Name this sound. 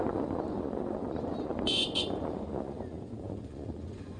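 motorcycle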